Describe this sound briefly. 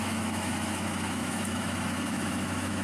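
Diesel engines of heavily loaded log trucks running on a dirt road: one truck passes close and its engine fades away.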